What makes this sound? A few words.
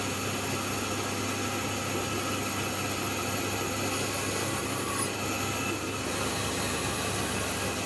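bandsaw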